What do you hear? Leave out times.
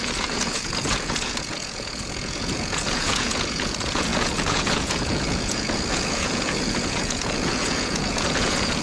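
Full-suspension mountain bike being ridden down a rocky trail: a steady rush of wind and tyre noise with constant rattling clicks and knocks from the bike.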